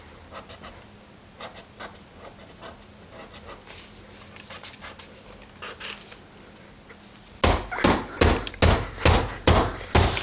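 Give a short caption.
Pencil scratching across paper as a figure is sketched, in irregular strokes.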